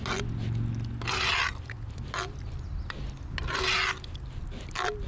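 Metal spoon stirring and scraping through thick tomato and ground-beef stew in a cast-iron Dutch oven, in several scraping strokes, the two longest about a second and a half and four seconds in.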